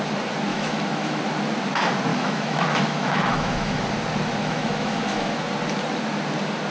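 Lumber being handled on sawhorses: four short, sharp knocks of wood against wood as a sample piece is set flush on a board, over a steady low hum.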